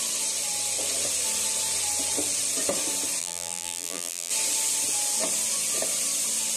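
Chicken pieces with garlic and onion sizzling in oil in an aluminium pot, a steady hiss. A metal ladle scrapes and knocks against the pot several times as the chicken is stirred.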